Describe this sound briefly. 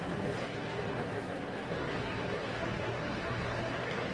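Bobcat S220 skid steer's diesel engine running steadily while the machine works on tracks in deep mud.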